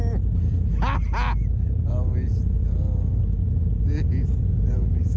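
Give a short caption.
Polaris RZR side-by-side engine idling with a steady low rumble, heard from the cab.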